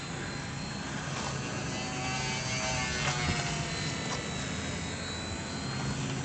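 Parkzone T-28 Ultra Micro RC plane's small electric motor and propeller buzzing as it flies overhead, with a faint whine that drops in pitch around the middle.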